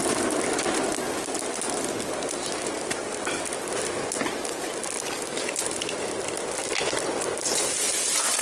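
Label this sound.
campfire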